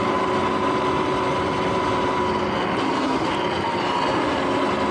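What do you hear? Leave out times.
Sur-Ron X electric dirt bike under way: its motor and chain drive give a steady whine of several tones that slowly rise and fall in pitch with road speed, over a rush of noise, with a couple of brief bumps.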